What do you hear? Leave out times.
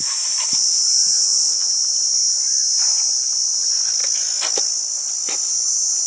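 Insects chirring in a steady high-pitched chorus, with scattered sharp clicks.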